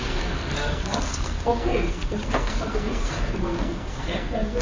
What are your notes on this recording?
bankautomat, kontoauszugdrucker und kundenbetrieb, morgens, soundmap nrw: social ambiences/ listen to the people - in & outdoor nearfield recording